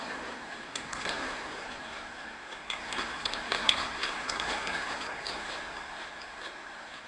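Close-up eating sounds. A plastic fork picks through food in a plastic takeout tray, then a mouthful is chewed with small wet mouth clicks, over a faint steady high hum.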